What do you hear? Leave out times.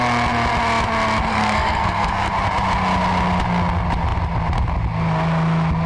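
Datsun 240Z's inline-six exhaust, heard close at the tailpipe while driving.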